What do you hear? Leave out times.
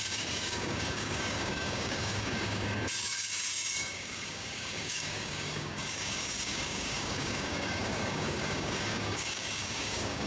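Freight train cars rolling past, loud and steady, with the wheels squealing on the rails in high, shrill surges that come and go.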